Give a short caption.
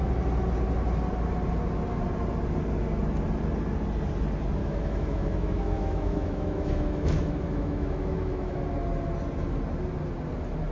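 Scania N230UD double-decker bus's five-cylinder diesel engine and drivetrain, heard from inside the passenger saloon as a steady low drone.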